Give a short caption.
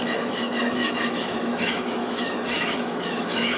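Wire whisk stirring a thin milk-and-flour sauce in a metal skillet: a steady run of quick scraping strokes against the pan. This is the roux base being thinned with milk while it still has lumps.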